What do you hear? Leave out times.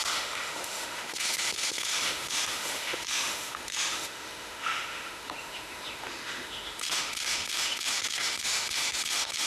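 Paintball markers firing.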